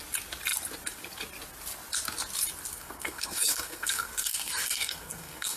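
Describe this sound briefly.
Close-miked eating of braised pork trotter: chewing and lip-smacking with many sharp, irregular mouth clicks.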